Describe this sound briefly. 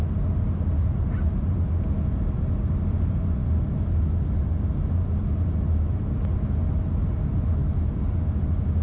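Jet airliner cabin noise during the descent: a steady low rumble of engines and airflow with a faint even hum over it.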